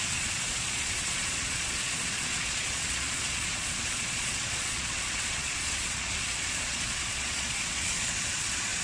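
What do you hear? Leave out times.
Fountain's many vertical water jets spraying up and splashing back into square stone basins: a steady rushing splash that does not change.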